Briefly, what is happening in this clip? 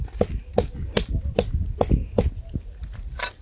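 Knife chopping on a cutting board.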